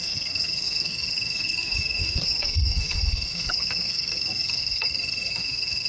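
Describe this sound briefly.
A steady, high-pitched chorus of night-calling insects.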